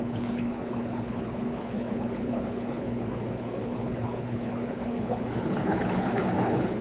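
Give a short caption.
Steady hum of aquarium-store pumps and filters over a wash of running, bubbling tank water.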